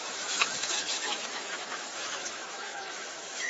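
Dry leaf litter crackling and rustling as a newborn macaque moves through it, with a short rising squeak near the end.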